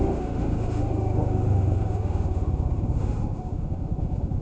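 Royal Enfield Himalayan's single-cylinder engine running steadily as the motorcycle is ridden slowly along a dirt track.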